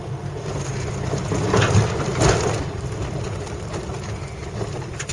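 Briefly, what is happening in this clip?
Car driving slowly on a wet, gravel- and leaf-strewn road, heard from inside the cabin: steady engine and tyre noise with tyres crackling and splashing over wet debris.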